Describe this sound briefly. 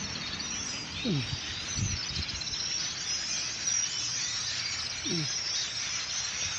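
A large flock of small birds massed in a tree, many calls overlapping into a constant high chatter. A few short, low notes slide downward now and then.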